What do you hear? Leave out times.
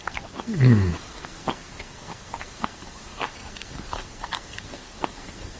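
Close-up chewing and crunching of crispy fried trout, fins and skin included, with many small irregular crackles and clicks.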